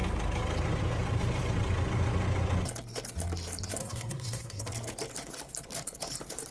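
A fast, steady mechanical rattle like a small engine running, loudest for about the first three seconds. It then drops and breaks into rapid clicks.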